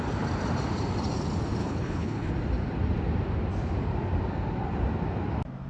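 Loud, steady road-traffic and vehicle noise, heavy in the low end. It cuts off abruptly near the end, giving way to a quieter steady low hum.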